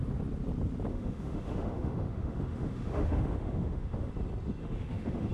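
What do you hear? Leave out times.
Wind rushing over the microphone of a moving motorcycle, with a low rumble of engine and road noise underneath.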